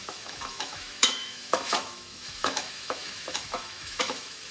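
Wooden spatula stirring and scraping chopped tomatoes and onions in a stainless-steel pan, knocking against the metal irregularly about twice a second, over a faint sizzle of frying on high heat.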